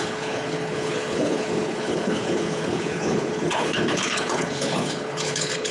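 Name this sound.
handling noise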